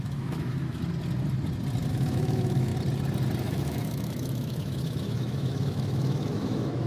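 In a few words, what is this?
motorcycle engine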